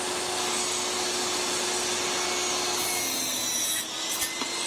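Table saw running and crosscutting a small block of wood fed through the blade with the miter gauge, over the motor's steady hum. The level dips briefly about three and a half seconds in.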